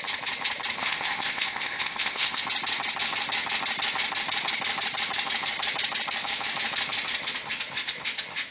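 Model Stuart beam engine running on compressed air, giving a rapid, even exhaust chuff about six times a second that slows a little and fades near the end. The valve timing is nearly right but still needs a small tweak.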